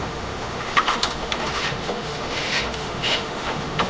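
Steel clamp being fitted against a truck's frame horn and screwed down to press a tab flat: a few sharp metallic clicks about a second in and one near the end, with scraping and rubbing of the clamp in between.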